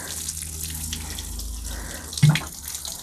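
Water sprinkling steadily from the rose of a plastic watering can onto a soil bed of freshly planted watercress, heavy watering to keep the bed soaked. A short low thud about two and a half seconds in and another at the end.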